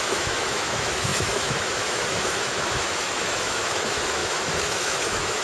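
A steady rushing hiss outdoors, with a few faint footsteps on wooden boardwalk planks.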